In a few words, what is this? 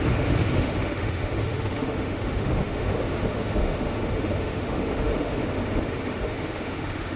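boat engine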